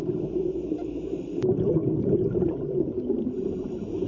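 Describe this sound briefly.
Scuba regulator breathing heard underwater.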